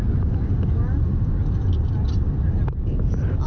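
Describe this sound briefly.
Steady road and engine noise inside a BMW's cabin at highway speed, a deep rumble.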